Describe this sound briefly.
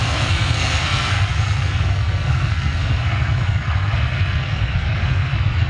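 Airbus A330 jet engines spooling up for takeoff.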